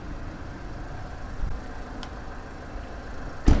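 Land Rover Freelander 2's 2.2-litre diesel engine idling with a steady low rumble, then a car door shutting with a single thump near the end.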